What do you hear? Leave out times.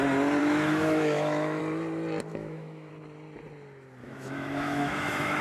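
BMW M2 Competition's twin-turbo inline-six accelerating hard as the car drives by. Its pitch climbs and drops back several times as it pulls through the gears.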